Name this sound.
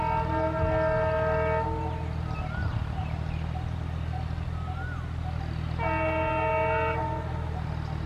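locomotive horn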